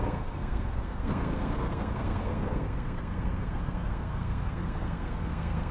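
Motorcycle engine running steadily while riding, under a heavy, even rush of road and wind noise.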